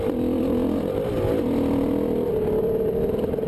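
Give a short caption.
Dirt bike engine running under constantly changing throttle, its pitch rising and falling as it rides the trail.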